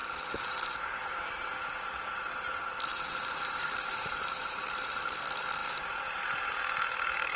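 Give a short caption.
Distant helicopter hovering: a steady hum and whine of its turbine and rotor that does not change pitch.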